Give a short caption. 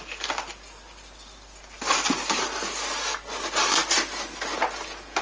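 Rummaging in a cardboard box: cardboard rustling and scraping, with light knocks as packaged fireworks are handled and lifted out.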